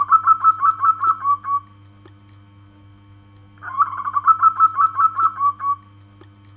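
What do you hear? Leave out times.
Zebra dove (perkutut) calling.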